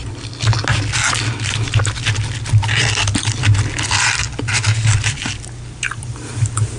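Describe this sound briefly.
Close-miked eating sounds: chewing and the crunch of Jollibee's crispy breaded fried chicken, with moist mouth clicks. There are bursts of crackling as the chicken is torn apart by hand.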